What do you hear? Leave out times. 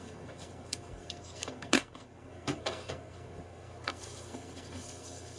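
A disinfecting wipe pulled from a plastic wipes canister, with a few sharp plastic clicks and knocks from the canister's snap lid.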